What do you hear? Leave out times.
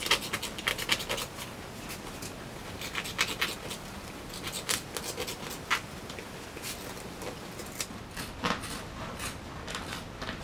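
Scissors snipping and fabric rustling as excess upholstery fabric is trimmed from the underside of a chair seat, in irregular clusters of short strokes.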